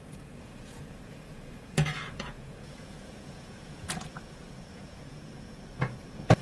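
A few sharp clinks and knocks of a metal mesh strainer and utensils against a pan of boiling broth, the loudest near the end, over a steady low hiss.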